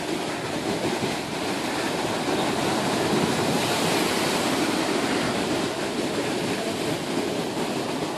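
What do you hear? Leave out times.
Rough monsoon sea surf: heavy waves breaking and washing up the shore in a continuous rush of water. The sound swells as each wave crashes.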